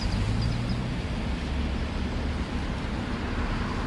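Steady low rumble of wind buffeting the microphone, mixed with the distant running of a historic GFM metre-gauge electric railcar train as it approaches.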